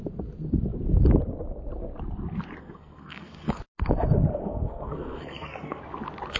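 Muffled underwater rumbling and bubbling picked up through a GoPro's waterproof housing, with loud low bursts about half a second in. After a cut about three and a half seconds in, water sloshes and splashes around the camera at the surface, with a sharp splash near the end.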